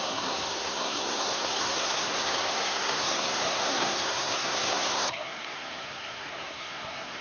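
Shallow mountain creek running over stones, a steady rushing with no distinct events. About five seconds in it drops suddenly to a quieter, duller rush.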